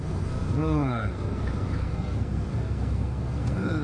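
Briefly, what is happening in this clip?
Semi-truck's diesel engine running with a steady low rumble, heard from inside the cab.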